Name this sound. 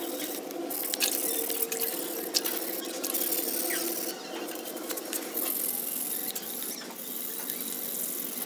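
sandpaper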